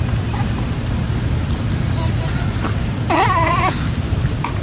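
A young macaque gives one short, wavering cry about three seconds in, a distress call while a bigger macaque pins it down and bites it. A steady low rumble runs underneath.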